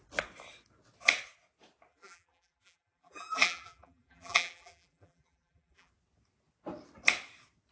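Kitchen knife slicing through feijoa fruit and knocking on a wooden cutting board, six or so separate cuts with pauses between them. A brief high chirp sounds about a third of the way in.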